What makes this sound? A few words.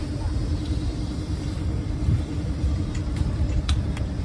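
background rumble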